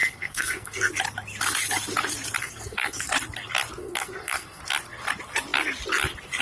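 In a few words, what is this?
ducks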